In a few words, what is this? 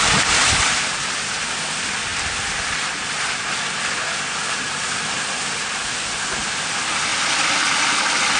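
stream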